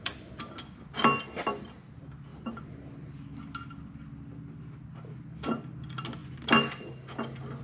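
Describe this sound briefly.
Irregular metal clinks and knocks as steel nuts and dished self-aligning washers are fitted by hand onto the clamp bolts under a lathe tailstock's base.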